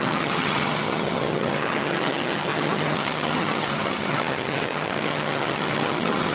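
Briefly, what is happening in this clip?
Ocean surf: waves breaking and washing in.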